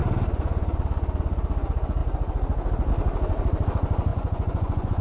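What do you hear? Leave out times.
Royal Enfield Bullet 500 EFI's air-cooled single-cylinder engine running on the road, its exhaust beating in rapid, even pulses over wind noise.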